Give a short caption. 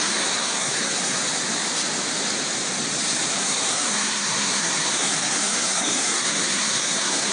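Ocean surf breaking and washing up the beach.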